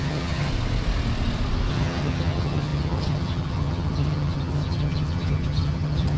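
Roadside street ambience: a steady low rumble of road traffic, with faint short high chirps in the second half.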